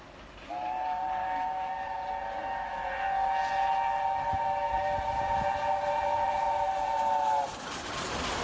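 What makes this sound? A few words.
steam train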